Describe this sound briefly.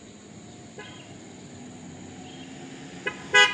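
Road traffic.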